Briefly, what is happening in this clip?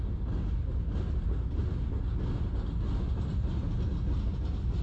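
Freight cars of a manifest train (covered hoppers, a centerbeam flatcar and boxcars) rolling past: a steady, loud rumble of steel wheels on the rails.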